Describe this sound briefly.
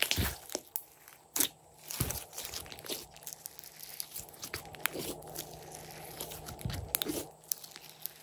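Glossy slime being stretched, squeezed and folded by hand, making irregular sticky clicks and crackling pops.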